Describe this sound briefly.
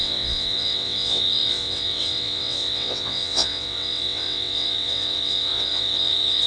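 Crickets in a steady, high-pitched trilling chorus.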